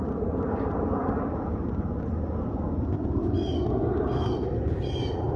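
Steady low rumble of distant traffic, with a bird giving three short calls in quick succession about three and a half seconds in.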